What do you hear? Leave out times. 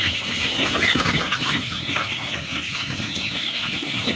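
A large flock of 45-day-old white cockerels peeping and clucking all at once, a dense, continuous high-pitched chatter.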